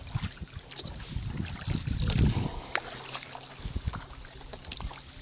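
Kayak paddle strokes splashing in lake water and water lapping along the plastic hull, with irregular low rumbles.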